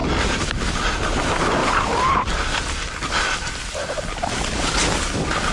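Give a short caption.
Wind rushing and buffeting over the microphone of a skier's camera during a downhill run, mixed with the hiss of skis sliding over snow.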